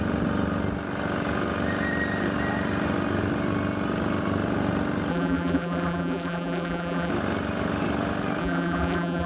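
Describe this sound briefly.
Steam showman's engine running steadily as it drives its dynamo, with a constant even hum and no speeding up or slowing down.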